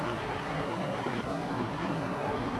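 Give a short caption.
Steady rushing roar of wind buffeting a camcorder microphone on an open-air skyscraper rooftop.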